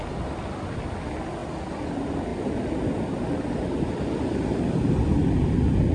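Wind buffeting the microphone in a low rumble over the wash of breaking surf, growing louder about four and a half seconds in.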